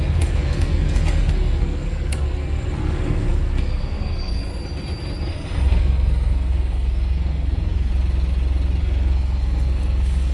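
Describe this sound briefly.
Scania N230UB single-decker bus's engine and drivetrain heard from inside the saloon while it drives: a steady low drone.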